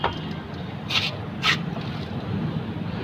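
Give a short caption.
Hyundai Santro front drive shaft being pushed and turned into the gearbox's axle seal: a few metallic clicks and knocks as the splined end slides home.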